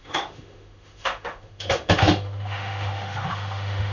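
A few clicks as the valve levers on the Aquael Ultramax 1000 canister filter are handled. About two seconds in, its pump starts with a steady hum and water rushing through the hoses: the filter self-primes straight away, with no need for the priming pump.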